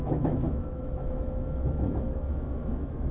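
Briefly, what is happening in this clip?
JR 211 series 5000 electric multiple unit under way: a low running rumble with a whine that slowly rises in pitch as the train gathers speed, and a few scattered knocks from the wheels on the track.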